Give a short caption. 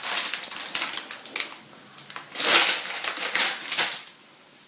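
Plastic packaging and shopping bags crinkling and rustling as a small child handles a packet of groceries, in quick irregular scrunches and clicks.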